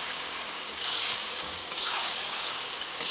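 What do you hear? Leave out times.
Wooden spatula stirring chicken pieces coated in spice paste around a large wok.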